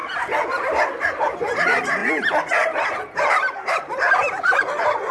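Many shelter dogs barking and yelping over one another in a dense, continuous chorus.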